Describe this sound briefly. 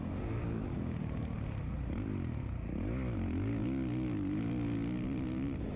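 Dirt bike engine running hard on a motocross track, its pitch rising and falling over and over as it revs out and shifts.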